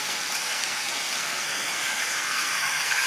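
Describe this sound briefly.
Model railway trains running on track: the steady whirring hum of small electric locomotive motors and wheels on rail, with faint whining tones that drift up and down in pitch as the trains pass.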